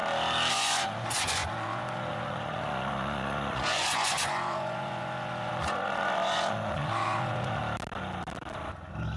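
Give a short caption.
Mercedes-AMG C63's twin-turbo V8 running through a catless, valved Fi performance exhaust while driving, heard from a camera mounted on the car. The engine's pitch climbs and drops several times.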